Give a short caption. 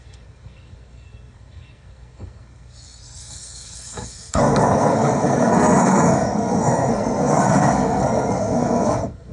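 Light metal clicks and taps as a canister backpacking stove is handled and screwed onto its gas canister.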